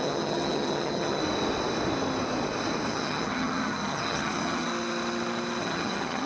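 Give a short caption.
Motorcycle engine running under wind rush, heard from a bike-mounted camera.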